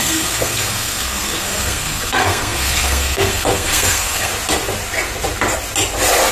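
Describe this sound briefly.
Chopped tomatoes sizzling in hot oil and fried onions in a metal kadhai, with a spoon scraping and knocking against the pan as they are stirred. The steady sizzle is broken by sharp clicks of the spoon several times.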